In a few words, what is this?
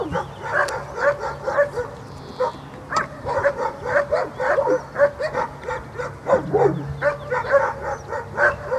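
dog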